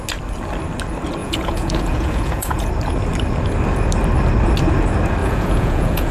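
Close-miked chewing of chicken biryani and chicken, a steady wet mashing with scattered sharp mouth clicks.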